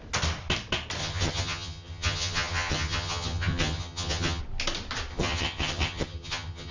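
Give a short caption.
Airsoft guns firing in quick, irregular strings of sharp clacks, with BBs smacking the wooden walls of a small room.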